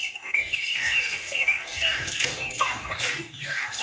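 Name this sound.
birds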